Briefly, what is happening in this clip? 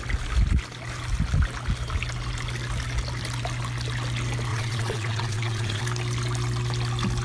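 Water trickling into a backyard garden pond, a fine steady splashing, over a steady low hum.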